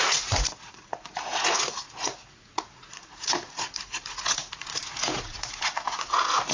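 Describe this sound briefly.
Hands handling and opening a corrugated cardboard mailer box: scratching, tapping and sliding on the cardboard, with stretches of tearing and crinkling as the box is pulled open. The sounds come in irregular bursts with a few short pauses.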